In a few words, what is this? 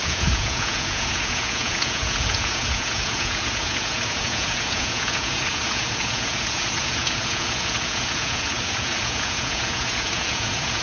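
outdoor ambience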